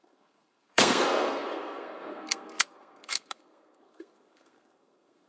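A single hunting-rifle shot with a long echoing tail that dies away over about two seconds, followed by four sharp clicks over the next second.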